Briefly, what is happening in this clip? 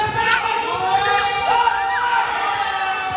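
A basketball bouncing and players' shoes moving on a hard court during a game, under steady talking and calling out from players and onlookers.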